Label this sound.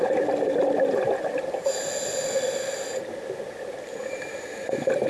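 scuba regulator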